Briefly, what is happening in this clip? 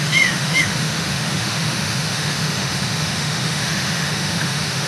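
Brooks Falls waterfall rushing steadily.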